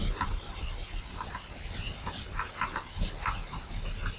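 Stylus tapping and scratching on a tablet surface while writing by hand: faint, irregular short clicks.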